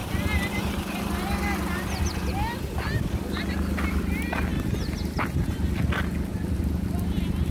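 Small birds chirping in short, quick calls over a steady low hum, with a few sharp clicks about two-thirds of the way in.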